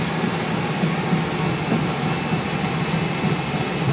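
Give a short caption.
Scania N230UB bus's five-cylinder diesel engine running steadily, heard from inside the passenger cabin as a low hum with a constant rush of road and running noise.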